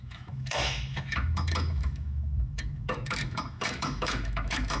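Hand ratchet wrench clicking in a quick, regular run as a nut is run down, starting about three seconds in, after a single sharp click near the start.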